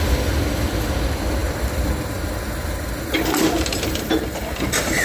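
Low rumble of a train fading away past the level crossing, with one sharp click about three and a half seconds in and a few fainter clicks after it.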